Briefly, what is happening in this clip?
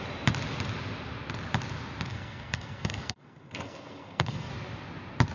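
Basketball bouncing on a hardwood court in a large empty arena.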